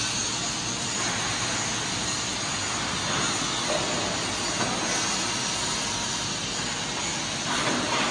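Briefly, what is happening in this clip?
Pipe longitudinal seam welding machine and workshop machinery running.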